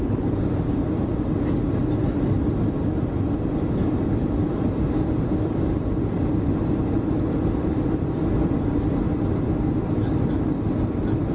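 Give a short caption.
Airbus A320 cabin noise heard from a window seat over the wing during the landing approach: a loud, steady rumble of the engines and rushing air with a constant hum, unchanging throughout.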